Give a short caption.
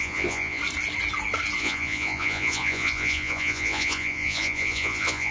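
A man drinking beer straight from a bottle with head tipped back, the swallows faint, over a steady high-pitched night chorus and a low steady hum.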